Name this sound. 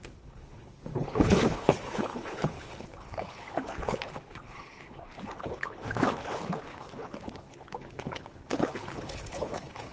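kayak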